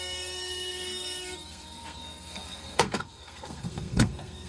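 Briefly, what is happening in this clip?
Remanufactured AEM-7 electric locomotive running with a steady low electrical hum.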